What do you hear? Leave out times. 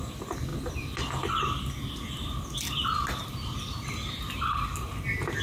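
A puppy eating from a stainless steel bowl: faint scattered sharp clicks and crunches as it chews and its mouth knocks the metal bowl.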